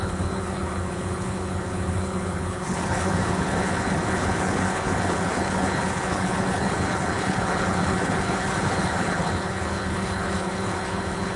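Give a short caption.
Cheerson CX-20 quadcopter's electric motors and propellers whining steadily, heard close up from the camera on board.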